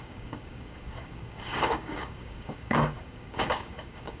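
Clear plastic blister packaging being handled and pulled open: a soft rustle, then one sharp loud crack about two and a half seconds in and a smaller one shortly after.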